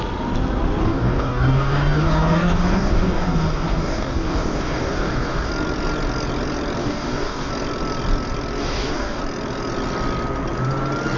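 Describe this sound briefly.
Electric bike motor whining while riding.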